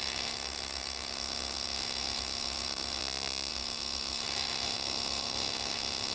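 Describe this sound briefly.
AC TIG welding arc on aluminum from an Eastwood TIG 200 AC/DC welder, a steady buzz that swells slightly now and then, as filler rod is added to build up curb rash on an aluminum wheel's edge.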